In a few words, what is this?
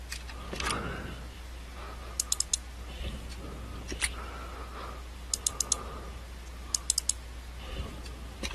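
mouse clicks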